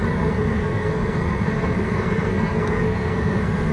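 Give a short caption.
Propane jet burner of an outdoor seafood-boil kit running under the big stock pot, a steady low rushing noise with no change throughout.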